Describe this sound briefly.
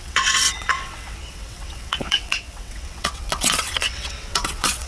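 Steel spoon clinking against a steel bowl while scooping curry: a scatter of short, sharp clinks at irregular intervals, with quiet between them.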